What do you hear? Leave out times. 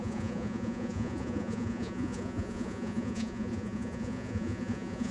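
JCB 3DX backhoe loader's diesel engine running steadily under load while the backhoe arm digs and lifts a bucket of soil, a loud even drone with a few faint clicks from the digging.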